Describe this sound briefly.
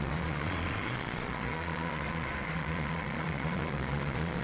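Quadcopter drone's electric motors and propellers, heard very loud from the onboard camera beside them: a dense buzzing drone with whining tones that shift slightly in pitch as the throttle changes.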